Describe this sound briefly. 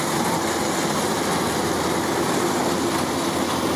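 Kubota DC-105X combine harvester running steadily while cutting rice: its engine and harvesting machinery make an even, unbroken noise.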